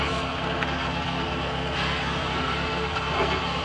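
Rally car engine idling steadily, heard from inside the cabin.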